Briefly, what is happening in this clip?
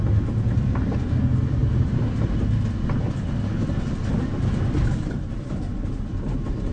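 Cabin sound of a MAN Lion's City CNG city bus on the move: a steady low rumble of engine and road, with scattered interior rattles and clicks.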